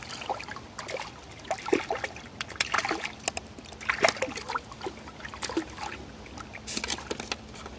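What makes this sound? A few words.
fish splashing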